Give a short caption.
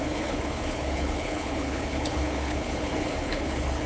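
Loud, steady drone of boiler-room machinery running, with a steady hum and a low rumble that swells and fades. A few faint clicks of pliers and a wrench working on the brass fittings.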